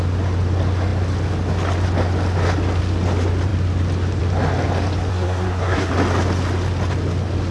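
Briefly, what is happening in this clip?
A ship's engine running: a steady low hum, with wind buffeting the microphone in irregular gusts.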